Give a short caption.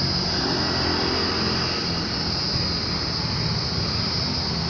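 Large diesel truck engine idling steadily, with a steady high-pitched whine over the low running drone.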